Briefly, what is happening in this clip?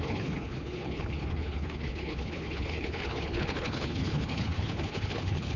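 Automatic car wash heard from inside the car: a loud, steady rumble of the wash machinery with water and foam spraying against the windows.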